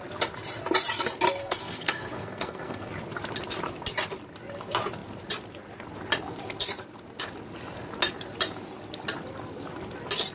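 A metal spatula stirs a thick fish curry in a metal pan, scraping and clinking against the pan in repeated, irregular strokes.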